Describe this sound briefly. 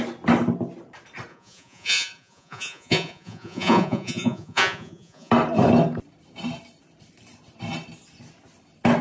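Irregular knocks and metallic clatter as a rusty spoked wheel rim from a Minsk 125 motorcycle and its tyre are handled on a wooden workbench while the rubber inner tube is pulled out.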